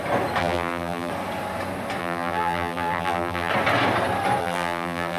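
Hydraulic crawler excavator digging soil: a diesel engine running steadily under load, with irregular metallic clanks and scrapes from the bucket and tracks a handful of times.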